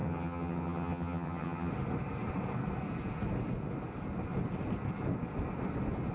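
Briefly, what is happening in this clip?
Steady, loud wind noise buffeting the microphone of a camera on a bicycle riding along the road.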